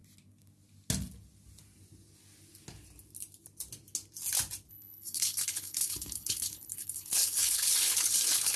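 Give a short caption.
Plastic slime tub being handled and opened: a few sharp clicks and taps of the plastic container.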